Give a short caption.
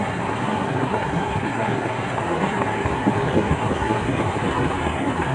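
Motorcycle engine running at a steady cruise with a constant rush of road noise, picked up by a handheld phone's microphone.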